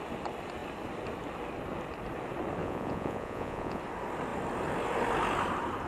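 Steady road noise from riding a bicycle along a street, with a passing vehicle's tyre noise swelling and fading about five seconds in.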